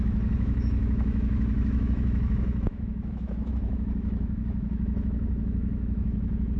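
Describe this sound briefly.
Adventure motorcycle engine running at low, fairly steady revs.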